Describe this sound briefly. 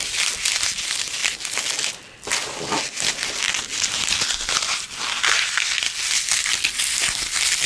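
Packaging material crinkled and crumpled right against a microphone. Irregular crackles with a few louder crunches come first.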